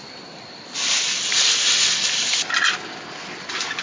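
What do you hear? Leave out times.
Objects being handled close by: a string of clicks, knocks and clinks.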